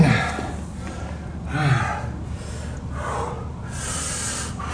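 A man breathing hard through deadlift reps: a loud groaning exhale that falls steeply in pitch at the start, then three more forceful breaths spread through the rest of the time.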